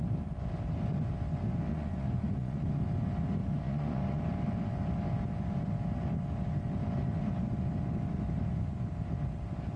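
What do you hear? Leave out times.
Tow boat's engine running steadily at speed while pulling water-skiers, with the rush of the wake and wind buffeting the microphone.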